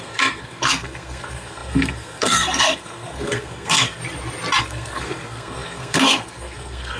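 Spatula knocking and scraping against a frying pan as macaroni is stirred: irregular sharp clacks about once or twice a second, with a couple of longer scrapes.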